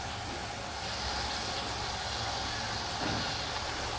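Puris frying in hot oil in a kadhai over a slow gas flame: a steady sizzling hiss.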